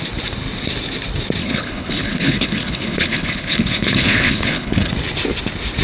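Handling noise of an angler landing a small bass on a fly rod: light rustling and scuffing of hands and fly line, with three sharp clicks in the first half.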